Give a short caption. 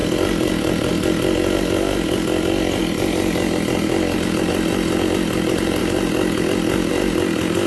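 Freshly rebuilt Stihl 064 two-stroke chainsaw engine running steadily.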